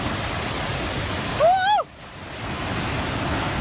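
Steady rushing roar of a muddy flash-flood torrent pouring down a hillside. Near the middle, a person's voice gives one brief high-pitched cry over it.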